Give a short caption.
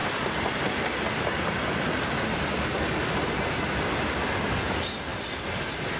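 Loaded freight train of tank cars and open wagons rolling past close by: a steady loud rumble and clatter of wheels over the rail joints, swelling as the train draws level.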